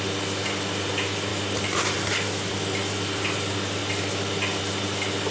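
Steady low electrical hum of aquarium equipment, with faint ticks roughly every half second and a short cluster of louder clicks about two seconds in.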